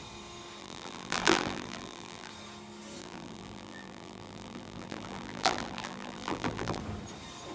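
Electric Mack LR New Way Sidewinder side-loader garbage truck working at the curb: a steady electric motor and hydraulic hum, with a loud metallic clank about one and a half seconds in and more clanks around five and a half to six and a half seconds in.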